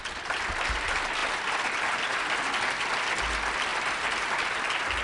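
Audience applauding, building over the first half second and then holding steady.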